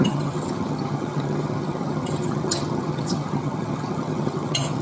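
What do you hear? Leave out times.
Metal fork clinking and tapping against a plate, with about a dozen short, sharp clinks spread unevenly.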